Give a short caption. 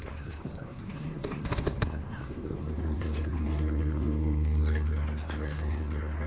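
Jensen toy steam engine running: the small single-cylinder engine turns its flywheel with a fast, light pattering, over a steady low hum.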